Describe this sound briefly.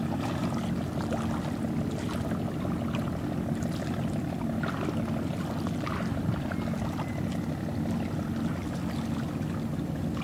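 Steady low engine hum of a passing ship, a drone of a few constant pitches, with water washing along the hull and scattered faint ticks.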